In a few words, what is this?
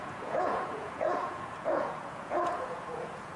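dog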